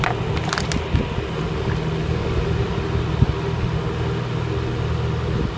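Steady low room hum, like a running fan, with a few sharp clicks and crinkles of things being handled on the desk about half a second and half a second in.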